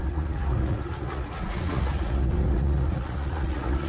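Boat engine running, a steady low rumble with a faint hum, mixed with wind buffeting the microphone.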